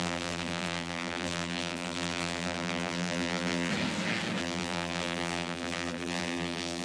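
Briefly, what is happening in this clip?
Modified 110cc underbone racing motorcycle engines revving hard, their pitch rising and falling again and again as the bikes accelerate and back off.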